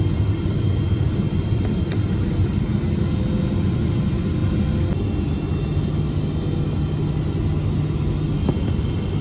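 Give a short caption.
Steady cabin rumble of a Boeing 777-300ER's GE90 engines and airflow during the descent on final approach.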